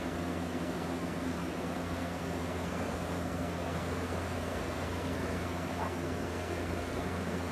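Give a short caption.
Mattison rotary knife lathe and its workshop machinery running steadily with a low hum and hiss, idling while the post is loaded, with no cutting heard.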